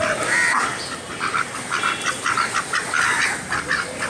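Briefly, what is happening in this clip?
A flock of domestic ducks quacking and chattering without pause, a dense run of short calls with a few louder single quacks standing out.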